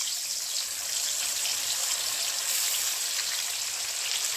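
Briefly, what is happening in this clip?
White tofu cubes deep-frying in hot oil in a wok: a steady, even sizzle of bubbling oil.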